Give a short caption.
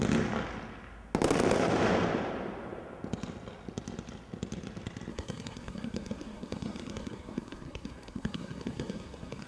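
Brothers Pyrotechnics Tri-Fawkes 66-shot firework cake firing.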